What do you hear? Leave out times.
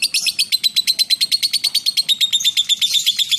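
Lovebird singing its long 'ngekek' chatter: a high-pitched, very rapid run of chattering notes with no break, wavering slightly in pitch.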